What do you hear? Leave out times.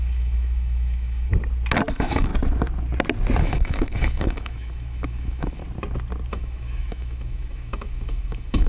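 Steady low rumble of a fishing boat under way.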